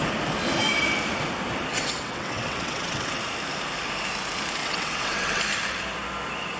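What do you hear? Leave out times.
Diesel-electric locomotive R157 of Taiwan Railway, hauling only a caboose, passes slowly with its engine running and its wheels rolling on the rails.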